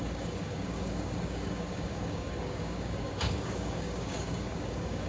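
Cachapa batter frying in butter in a nonstick frying pan, a steady sizzle. One sharp click about three seconds in, as the spatula knocks against the pan.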